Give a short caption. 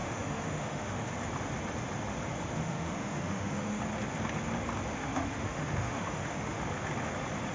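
Heavy rain pouring down steadily, the even hiss of a summer downpour on trees and rooftops, with a couple of single sharp drip ticks.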